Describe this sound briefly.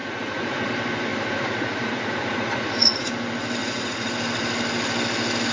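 Wood lathe running steadily while a long boring auger is fed through its hollow tailstock into a spinning fir handle, the cutting heard as a hiss in two spells.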